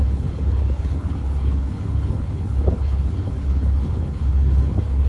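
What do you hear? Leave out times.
Catamaran ferry's engines running under way, a loud, steady low drone heard from inside the passenger cabin.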